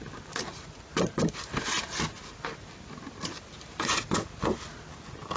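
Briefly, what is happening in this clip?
Small scissors snipping at the edge of a machine-embroidered fabric panel on a card: scattered short, sharp snips, some in quick pairs, with pauses between.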